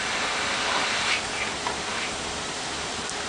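Steady faint hiss of room noise, with no distinct event.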